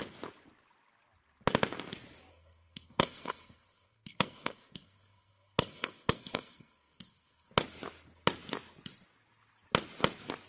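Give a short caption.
Fireworks display.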